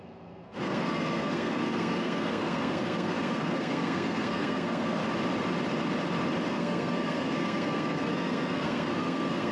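John Deere 4755 tractor pulling a field sprayer across stubble. First a quieter steady hum from inside the cab, then, about half a second in, the sound jumps to a loud, steady engine-and-running noise heard from outside by the tyre, with a steady whine through it. It cuts off suddenly near the end.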